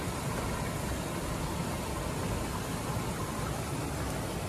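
Steady rush of river water: an even hiss with no breaks or changes.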